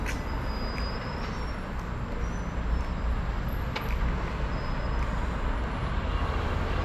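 Steady low rumble of city road traffic, with a couple of faint clicks.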